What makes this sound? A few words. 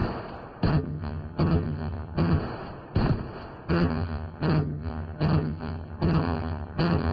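rifle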